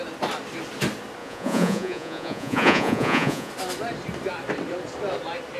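Indistinct, low voice with a few scattered clicks and knocks of handling, over a faint steady hum.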